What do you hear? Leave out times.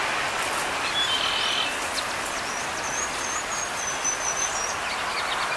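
Small songbirds chirping and calling in scattered bursts, with a few high whistled notes that rise and fall, over a steady rushing background noise.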